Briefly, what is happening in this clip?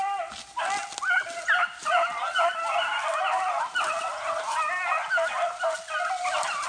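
Pack of beagles baying together as they run a trail, several overlapping voices.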